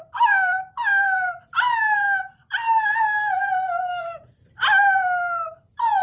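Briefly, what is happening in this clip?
Poodle-type dog howling and whining on the command to speak.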